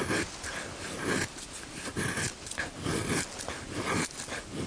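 Malanika puukko knife shaving fine curls off a dry spruce stick: a short scraping stroke about once a second, five in all.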